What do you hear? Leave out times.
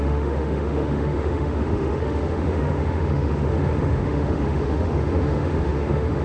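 Bard 3-ton wall-mounted heat pump running in cooling mode.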